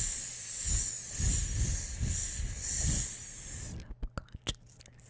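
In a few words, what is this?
mouth sounds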